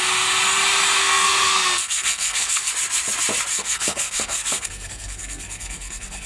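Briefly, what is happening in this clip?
Paint being sanded off moped parts.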